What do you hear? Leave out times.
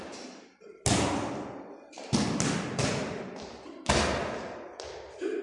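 A heavy hanging punching bag being struck with punches and kicks.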